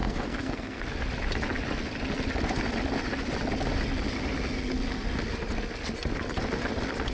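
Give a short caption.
Transition Sentinel full-suspension mountain bike being ridden along a dirt trail.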